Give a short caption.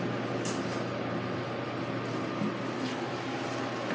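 Steady indoor room noise: a low hum under an even hiss.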